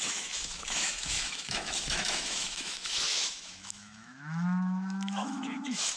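A cow mooing once: a long low moo starting about three and a half seconds in, rising in pitch toward its end and stopping about two seconds later. Before it, a rushing noise.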